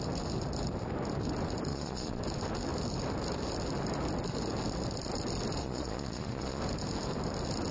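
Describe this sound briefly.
Steady rush of wind and road noise picked up by a camera mounted on a moving bicycle, heaviest in the low end and unbroken throughout.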